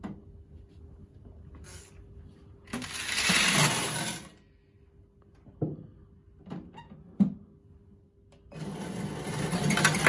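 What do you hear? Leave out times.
A RIBAO CS-610S+PRO coin sorter counting and sorting a load of mixed coins.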